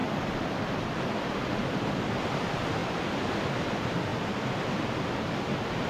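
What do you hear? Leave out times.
Waterfall water rushing: a steady, even noise that does not let up.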